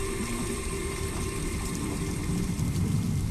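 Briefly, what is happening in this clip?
Running water pouring steadily, a continuous low rushing sound.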